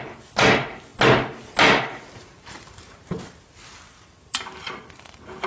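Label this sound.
hammer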